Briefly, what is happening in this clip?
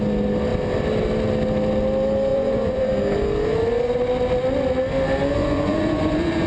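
Sport motorcycle engine heard from onboard at track speed, over steady wind rush.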